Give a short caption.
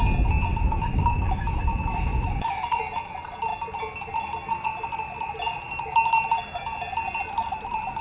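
Many small bells clinking and jingling without a break.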